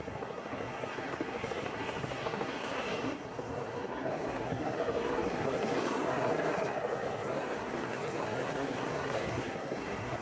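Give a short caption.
Cessna 208 Grand Caravan's single turboprop engine and propeller running at taxi power, a steady droning hum with a high turbine whine, growing slowly louder as the aircraft comes closer.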